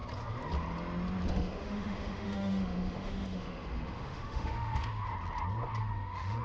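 Rally car engine running hard and revving, its pitch rising and falling, heard from inside the cabin, with the tyres skidding as the car slides through a turn. A high steady squeal comes in over the last couple of seconds.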